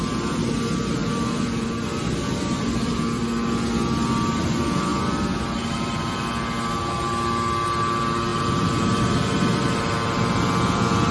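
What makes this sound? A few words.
hydraulic baler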